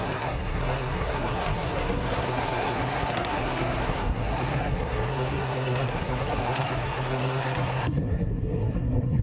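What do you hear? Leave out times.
Willys wagon's engine running steadily at low revs as it crawls over rock, with a few sharp clicks.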